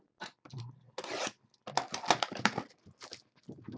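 Plastic shrink wrap being torn and crumpled off a trading-card box: a short rip about a second in, then a burst of sharp crinkling and crackling, loudest a little after two seconds.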